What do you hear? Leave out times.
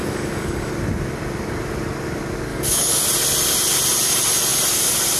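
Hand-held grinder running with a steady motor hum.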